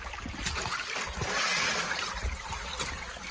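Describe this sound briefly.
A creek running steadily, with irregular short bursts of noise as a 2WD off-road RC car drives in spurts over loose creek-bed stones.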